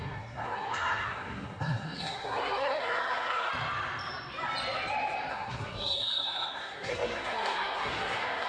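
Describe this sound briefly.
Volleyball rally in a gym: sharp ball hits and many girls' voices calling and shouting, echoing in the hall, ending in cheering as the players gather after the point.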